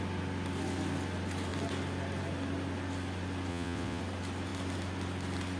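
Electric arc welding: the welding arc crackles irregularly from about a second in, over a steady low electrical hum.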